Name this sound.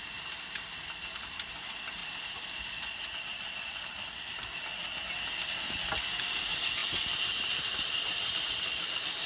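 band saw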